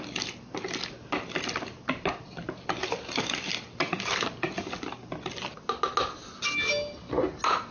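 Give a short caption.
Batter being mixed in a mixing bowl.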